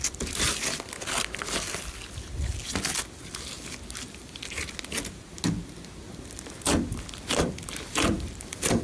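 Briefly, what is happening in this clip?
Hands squeezing, kneading and poking a large lump of slime mixed with clay, with irregular clusters of small pops and clicks as trapped air is pressed out, and brief quieter pauses between handfuls.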